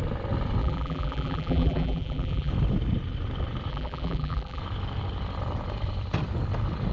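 Small 9.9-horsepower outboard motor running steadily.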